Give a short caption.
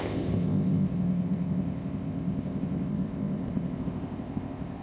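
Cummins ISL9 diesel and ZF Ecolife six-speed automatic of a 2012 NABI 40-SFW transit bus under way, heard from inside the bus.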